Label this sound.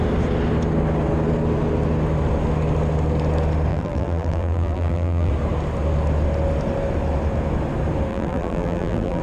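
engine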